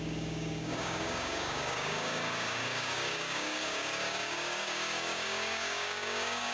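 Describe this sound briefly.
1933 Ford hot rod's engine on a chassis dynamometer. It holds steady.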